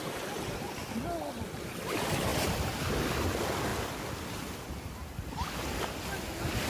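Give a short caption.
Shallow sea waves washing and water splashing around a person's legs as he wades, with wind buffeting the microphone. A few brief faint vocal sounds come through.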